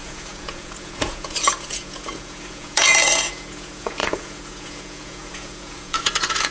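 Metal screw lid twisted off a glass mason jar and set down on a stone counter: a few light clicks, one loud scraping clatter a little past two and a half seconds in, a knock, then a quick rattle of small clinks near the end.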